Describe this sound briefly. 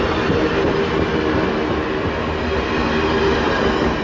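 Canadian Pacific Holiday Train's passenger cars rolling past close by: a steady rush of steel wheels on rail with a running series of clacks and a steady hum.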